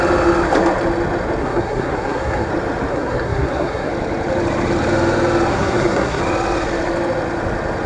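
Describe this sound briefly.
Yamaha DragStar Classic's V-twin engine running under way, its pitch rising and falling several times through throttle and gear changes.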